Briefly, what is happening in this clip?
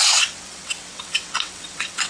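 A pointed tool scraping and digging pressed eyeshadow out of the pans of a plastic palette.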